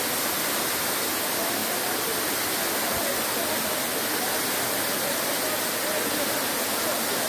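Tall waterfall plunging down a rock cliff: a steady, unbroken rush of falling water.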